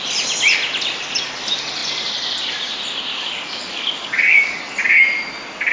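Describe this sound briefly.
Several songbirds singing over one another in short phrases of quick high notes.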